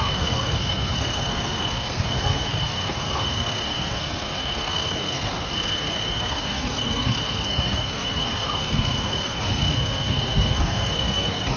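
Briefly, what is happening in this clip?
Night insects, crickets, chirring steadily in a thin high continuous trill over a high hiss.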